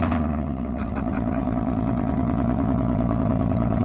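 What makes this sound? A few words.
car exhaust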